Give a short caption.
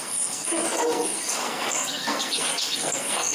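Small songbirds, saffron finches among them, chirping and whistling with short, high, repeated notes.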